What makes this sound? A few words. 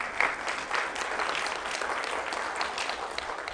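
applause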